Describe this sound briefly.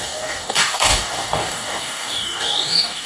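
Plastic clicks and knocks of a wall-mounted air conditioner's filter and front panel being fitted back in place.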